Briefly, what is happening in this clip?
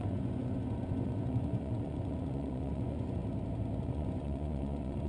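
Diesel limited express train running at speed, heard from inside the passenger car: a steady low rumble of the underfloor diesel engine and the wheels on the rails.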